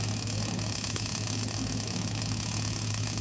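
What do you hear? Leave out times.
MIG/MAG welding arc burning steadily as a vertical weld is run on steel plate: a continuous crackling hiss, with a steady low hum underneath.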